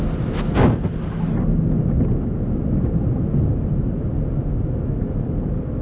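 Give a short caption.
Automatic tunnel car wash heard from inside the car: a steady heavy rumble of spinning cloth brushes and water sheeting over the body and windshield.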